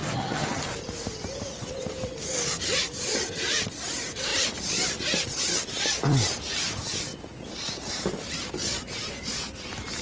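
A long pole-fishing pole being pushed back out in short repeated strokes, rubbing and scraping about two to three times a second, after some lighter handling at the start.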